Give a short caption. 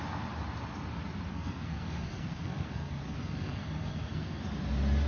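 A motor vehicle's engine rumbling past.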